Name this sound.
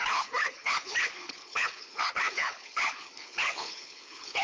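dog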